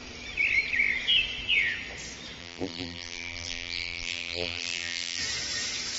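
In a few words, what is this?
bird, frying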